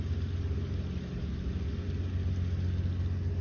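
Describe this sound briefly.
A steady low engine hum that holds one pitch.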